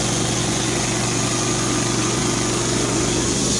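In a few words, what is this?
air compressor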